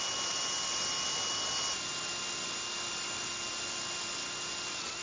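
Cordless drill boring a bolt hole through two stacked wooden boards, the motor whining at a steady pitch that drops slightly about one and a half seconds in as it works under load, then stopping suddenly near the end.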